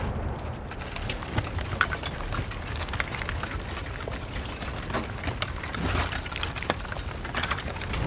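Lava flow crackling: many scattered sharp cracks and clicks over a faint low rumble.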